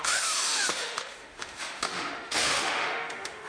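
Cordless impact wrench: a short spin-up and a few sharp clicks, then from about two and a half seconds in it runs on the primary clutch bolt, fading off before a louder run starts at the very end, as it starts to break the 21 mm bolt loose.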